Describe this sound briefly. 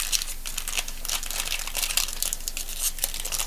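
Trading-card pack wrapper crinkling and tearing as it is pulled open by hand.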